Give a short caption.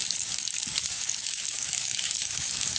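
Heavy tropical downpour falling on paved walkways and trees, a steady dense hiss.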